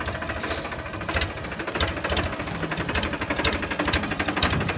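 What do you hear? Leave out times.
Powertrac tractor's diesel engine running under load with a Shakti Kisan reaper binder cutting standing wheat, its reciprocating cutter bar making a fast, steady clatter.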